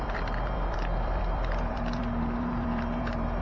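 Outdoor condenser unit of an R-22 central air conditioner running in cooling mode with a steady low hum, a faint steady tone joining for about two seconds in the middle. A few light clicks of a package being handled sit over it.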